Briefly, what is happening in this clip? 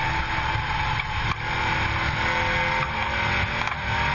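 Vehicle running, heard from a camera mounted down by its wheel: a loud steady rush of wind and road noise with the engine under it, its pitch slowly rising and falling, and occasional brief knocks.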